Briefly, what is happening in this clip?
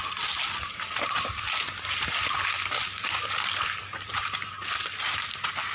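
Footsteps crunching and rustling through dry fallen leaves on a forest floor, in irregular crackly steps.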